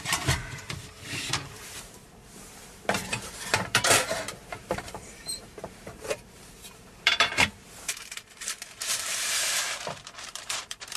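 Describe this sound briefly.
Camping cookware and utensils being handled: scattered knocks and metallic clinks as the gear is lifted out of a plastic folding crate and set down, with rustling in between.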